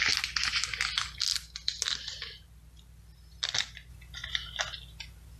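Paper towels rustling and crinkling as they are handled and spread out by hand: a dense run of crackling for about two and a half seconds, then a few short rustles.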